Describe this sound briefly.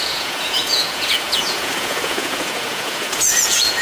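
Small songbirds chirping and calling in short, scattered bursts, with a few sharp clicks among them.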